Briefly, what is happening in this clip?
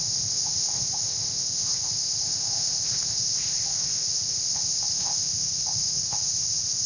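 Steady, high-pitched chorus of insects that does not let up, with scattered short bird chirps and a low steady hum beneath.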